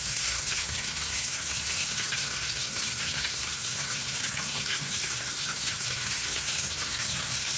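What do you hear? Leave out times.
A bathtub faucet runs, its stream splashing into the tub and running straight down a drain that is now clear and no longer holds water.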